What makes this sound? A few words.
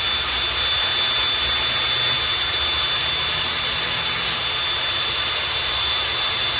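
angle grinder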